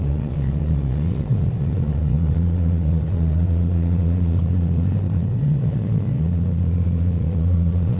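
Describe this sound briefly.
Volvo B7TL double-decker bus heard from inside the saloon: its diesel engine runs steadily under way, with a transmission whine that rises and falls as the bus speeds up and slows.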